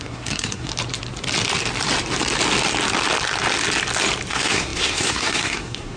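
Thin clear plastic bag crinkling and crackling in the hands in an irregular run, as a small bottle of clipper oil is taken out of it.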